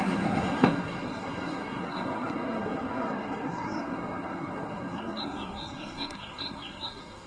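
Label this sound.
siren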